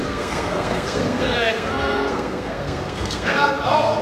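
Indistinct voices, with no clear words, over a steady background murmur in a large hall.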